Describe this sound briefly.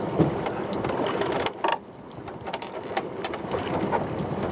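Crab pot being hauled up out of the sea against the side of a small boat: water splashing and dripping off it, with clicks and knocks of rope and pot, over steady wind and sea noise.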